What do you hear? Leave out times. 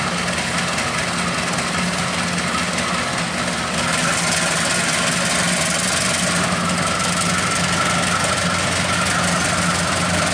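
KAI CC 203 diesel-electric locomotive's engine running under power as it pulls the train away, growing louder.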